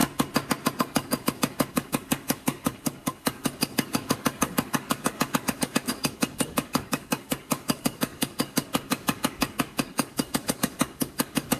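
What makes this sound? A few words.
power hammer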